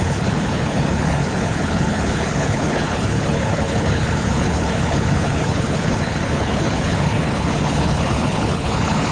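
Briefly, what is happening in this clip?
Aircraft tow tractor's engine running steadily as it drives, with road noise.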